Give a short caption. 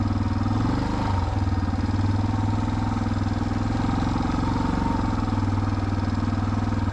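Vehicle engine running as it climbs a rough dirt trail, its pitch rising and falling with the throttle.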